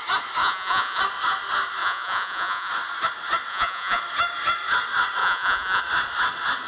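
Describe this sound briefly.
Witch's cackle.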